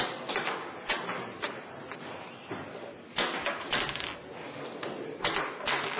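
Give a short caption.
Rapid, irregular clicks and knocks of chess pieces being picked up and set down on a roll-up board in fast blitz play, a few of them coming in quick clusters.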